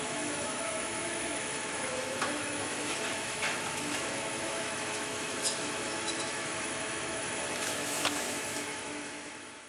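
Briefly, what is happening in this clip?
eGen CR-Alpha pyrolysis unit's machinery running steadily, a mix of motor hum and mechanical clatter. Wood chips are tipped into the feed hopper a few times, each a brief rushing pour.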